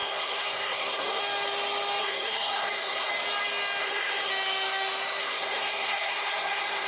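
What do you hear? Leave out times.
A corded Ryobi router running at speed and cutting plywood: a loud, steady high whine over the hiss of the bit chewing wood.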